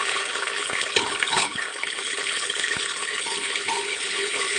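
Sliced onions sizzling in hot oil in a pressure cooker as they are stirred with a steel spoon, a steady frying hiss. A couple of short clicks about a second in.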